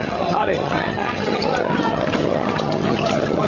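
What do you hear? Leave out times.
Busy fencing-hall ambience: many voices talking at once in the background, with scattered sharp taps and clicks from the men's foil bout's footwork and blades on the piste.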